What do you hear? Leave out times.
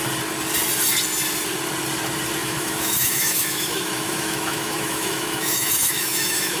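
Electric meat band saw running with a steady motor hum, its blade cutting one-inch slices through a beef backbone.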